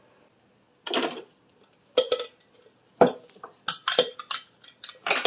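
Dishes and cutlery clattering: a run of irregular knocks and clinks that starts about half a second in.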